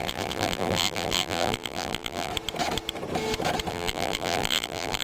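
Citizen GSX-190 9-pin dot matrix printer printing graphics: the print head pins make a rapid, dense buzz as the carriage sweeps back and forth across the page.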